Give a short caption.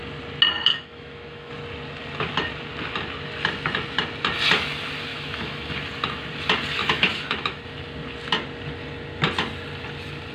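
Wooden spoon stirring seasoned chicken in a stainless steel pot, with frequent scrapes and knocks against the pot over a steady frying sizzle and a low steady hum.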